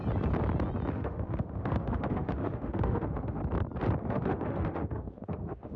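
Wind blowing across the microphone, a loud, irregular rumble, with faint voices from the pitch underneath.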